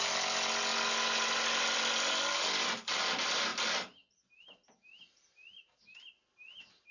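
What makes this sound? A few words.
cordless drill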